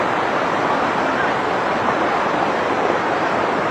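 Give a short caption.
Muddy river in flash flood, its fast turbulent water rushing in a steady, even noise.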